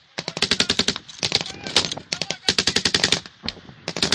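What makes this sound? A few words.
gunfire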